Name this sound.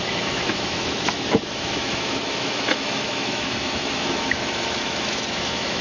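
wiping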